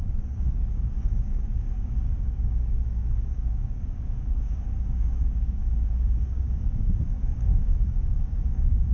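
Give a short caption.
Steady low rumble of a car being driven: engine and road noise heard from the moving vehicle.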